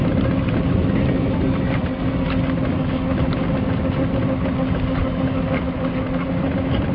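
Electric mobility scooter's drive motor humming with a steady, even pitch as it rolls along at a constant speed, with its tyres rumbling over a concrete path.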